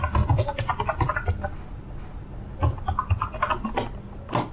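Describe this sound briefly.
Typing on a computer keyboard: irregular spurts of key clicks with short pauses between them.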